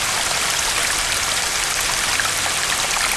Soundscapes > Nature
Gentle creek, Therma, Ikaria, Greece
Gentle creek, flowing in Therma, Ikaria, Greece.
creek, relaxing, water, Gentle, stream, liquid, flowing, babbling, brook